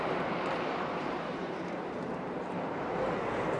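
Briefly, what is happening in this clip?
Outdoor road traffic: vehicles running past over a steady rushing noise.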